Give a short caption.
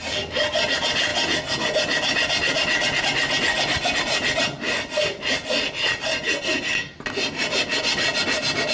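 Hand file rasping back and forth in rapid strokes over the welded repair on an aluminum wheel, levelling the weld down to the rim surface.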